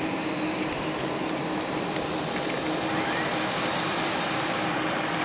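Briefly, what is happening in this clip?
Boeing 747-400's jet engines running at low power as the airliner rolls out after landing: a steady rumble and hum.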